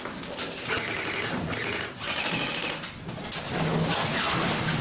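Airsoft guns firing in short full-auto bursts, a rapid rattle of shots, broken by scattered sharp single cracks and knocks.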